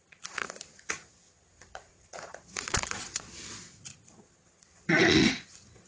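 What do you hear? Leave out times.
Hands handling plastic phones: scattered clicks and short rustles.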